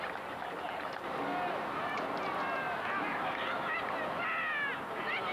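Several people shouting and calling out over one another, short yells that rise and fall in pitch, with a few sharp knocks early on.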